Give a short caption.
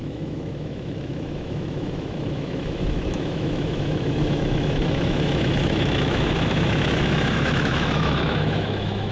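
A four-wheel-drive vehicle driving past on a dirt track.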